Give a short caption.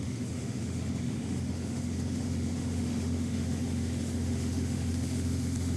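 P-51 Mustangs' Packard Merlin V-12 engines running at low taxiing power, a steady deep propeller-engine rumble, with a swishing shift in tone as an aircraft rolls past.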